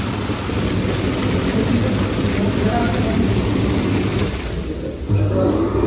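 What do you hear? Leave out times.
Whirlpool bathtub's hydro jets switched on at a button press: a sudden start of steady rushing, churning water over the low hum of the pump.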